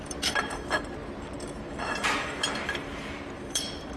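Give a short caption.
Locking clamp and small steel plates being handled.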